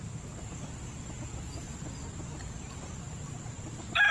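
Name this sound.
rooster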